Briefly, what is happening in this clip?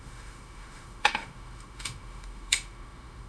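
Air pistol being loaded with a dart and closed up for the shot.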